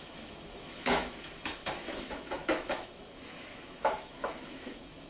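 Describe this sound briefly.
Scattered sharp knocks and clicks.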